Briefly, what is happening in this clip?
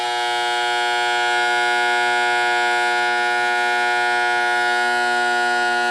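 Hoover U5280-940 vacuum's bare universal motor spinning at high speed, a steady high-pitched whine with many tones.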